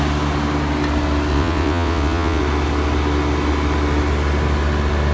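Outdoor central air-conditioner condensing unit running: a steady hum from the compressor and condenser fan, with one of the low hum notes dropping away about a second in.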